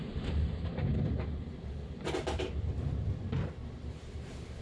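Handling noise from a handheld camera moving low over the floor: a steady low rumble, a quick run of three clicks about two seconds in, and one sharp thump a second later.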